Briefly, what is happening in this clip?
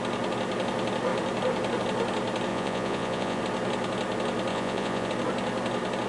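A machine's motor running with a steady, even hum of several held tones.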